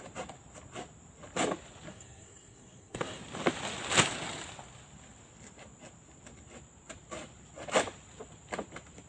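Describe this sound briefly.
Sharp, irregular knocks of a long-handled harvesting pole chopping into the frond bases of a low oil palm.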